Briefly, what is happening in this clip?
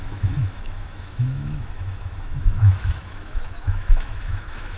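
Ocean whitewash sloshing and gurgling around an action camera at water level in the surf.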